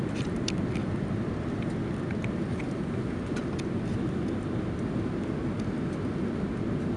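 Steady cabin roar inside an Airbus A330-200 on short final approach with flaps extended, engine and air noise. There are a few faint ticks or rattles in the first half.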